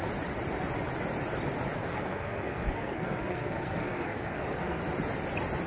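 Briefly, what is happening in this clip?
Rain falling steadily on a tent, an even hiss with no single drops standing out.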